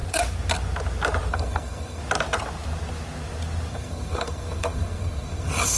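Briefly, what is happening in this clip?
Hard plastic clicks and clacks from a toy garbage truck being handled, its rear hopper lid moved on its hinge.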